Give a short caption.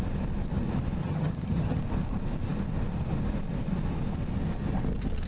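Steady low rumble of a car driving along a street: engine and road noise heard from the moving car.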